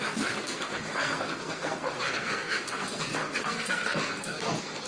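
Chocolate Labrador retriever panting while a towel is rubbed briskly over her wet coat, the towel rustling against the fur.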